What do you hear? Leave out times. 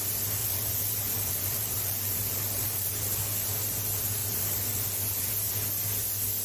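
Gravity-feed compressed-air paint spray gun hissing steadily as it lays a coat of black paint, over a steady low hum from the paint booth's exhaust fan.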